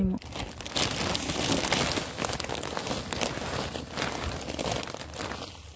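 Plastic compost bag crinkling and rustling as it is handled and emptied, with compost spilling out onto the soil. The crinkling is dense and crackly, starts about half a second in and fades near the end.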